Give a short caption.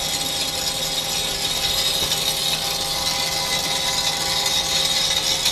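DBL 3000 on-car brake disc lathe machining a car's brake disc on the hub. The cutting tips skim the spinning disc face with a steady high-pitched scraping hiss over an even motor hum, resurfacing the rotor.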